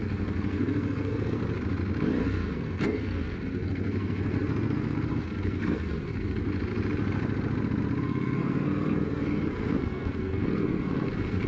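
Motorcycle engine running under way, its pitch rising and falling with the throttle.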